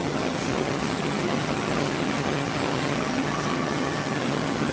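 A small passenger boat's engine running steadily under way, a constant drone mixed with the rush of water from the wake.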